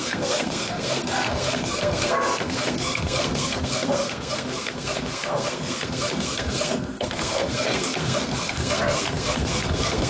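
Epson L805 inkjet printer printing, its print-head carriage moving back and forth with a rapid, even ticking.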